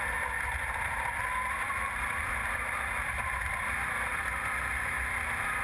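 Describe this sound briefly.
Sprintcar's V8 race engine running hard at speed.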